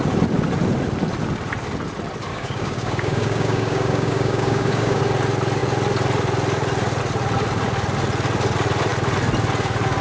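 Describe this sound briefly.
Small motorcycle engine pulling a sidecar taxi, heard from the passenger seat under the canopy.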